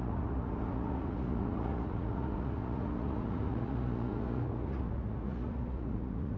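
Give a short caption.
Toyota 86's naturally aspirated 2.0-litre flat-four engine driven hard on a racing lap, heard from inside the cabin. Its pitch climbs through the revs and drops at each gear change, falling away and sweeping back up a few times as the car brakes and downshifts for corners.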